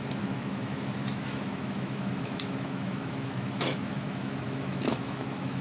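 Plastic Lego bricks clicking and knocking as they are handled and pressed together, about five separate sharp clicks with the loudest near the end. A steady low hum runs underneath.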